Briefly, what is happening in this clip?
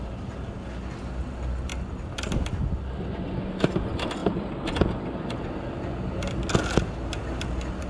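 Street noise heard from a moving e-bike: a steady road and wind rumble with scattered sharp clicks and rattles.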